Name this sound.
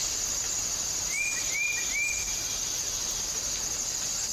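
insects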